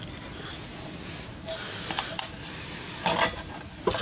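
Handling noise from a flat LED flood light fixture being turned over in the hands: faint rubbing and a few small clicks, the sharpest about two and a half seconds in.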